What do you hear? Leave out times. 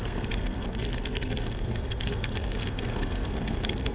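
Wind buffeting the microphone of a camera on a road bike riding at about 30 km/h, mixed with tyre and road noise: a loud steady rumble with many small crackles.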